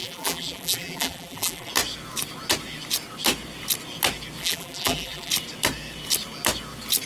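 Hard plastic card holders clicking against each other as a stack of sleeved trading cards is flipped through one by one: sharp clicks about twice a second, some louder than others.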